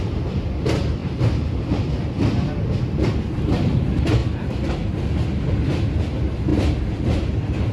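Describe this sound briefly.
Indian Railways passenger train running over a steel truss bridge, heard from an open coach doorway.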